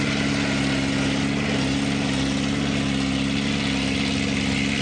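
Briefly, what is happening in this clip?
Engine of a small farm cart loaded with rice sacks, running steadily as it drives.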